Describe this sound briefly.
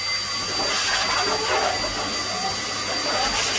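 Steady hiss of a hand-held shower sprayer spraying water onto a Labrador's coat in a grooming tub.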